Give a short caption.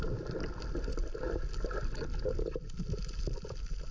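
Water rushing and gurgling around an underwater camera carried by a swimming spearfisher.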